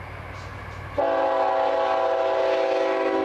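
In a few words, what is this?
freight train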